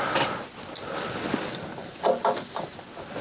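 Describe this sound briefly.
Screwdriver turning a case screw into the metal cover of a Sony MDS-JA333ES MiniDisc deck.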